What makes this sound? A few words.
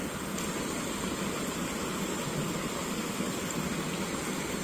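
stream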